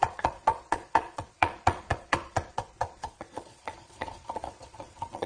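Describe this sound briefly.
Garlic cloves pounded with a pestle in a mortar.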